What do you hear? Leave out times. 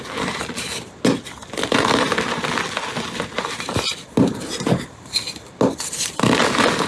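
Gym chalk being crushed by hand: blocks and loose lumps of powdered chalk squeezed and broken between the fingers, giving an irregular dry crunching with many small crackles and sharp snaps.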